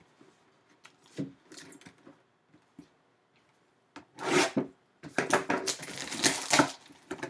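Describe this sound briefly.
A few light taps and clicks of handling.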